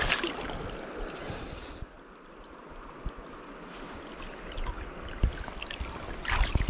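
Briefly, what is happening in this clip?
Shallow river running over a rocky bed, a steady rush of flowing water.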